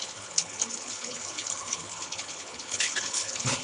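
Chicken shami kebabs sizzling in shallow oil on a flat griddle (tawa), with scattered pops and crackles of the hot oil, and a knock about three and a half seconds in.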